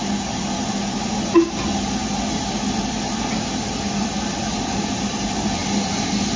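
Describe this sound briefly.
Steam hissing steadily from a preserved LMS Black 5 steam locomotive standing at the head of its train.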